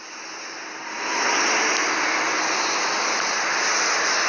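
Road traffic going past on a busy multi-lane road: a rushing noise of tyres and engines that swells over the first second or so, then holds loud and steady.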